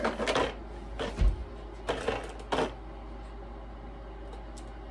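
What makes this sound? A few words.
cockatiel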